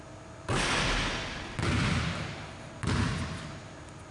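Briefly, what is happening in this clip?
A basketball bouncing on a hardwood gym floor: six sharp thuds at uneven intervals, each echoing through the large gym.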